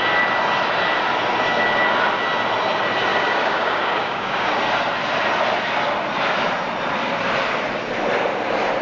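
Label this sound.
jet airliner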